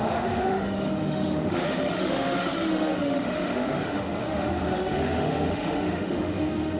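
Several NASCAR Cup cars' V8 engines running together down pit road. Their pitches overlap and rise and fall as the cars pull out of their stalls and pass.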